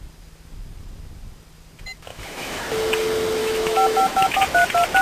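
Telephone dial tone for about a second, then a quick run of about seven touch-tone keypad beeps as a number is dialled.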